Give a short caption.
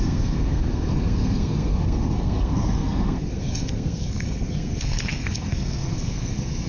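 Outdoor wind noise rumbling on the microphone.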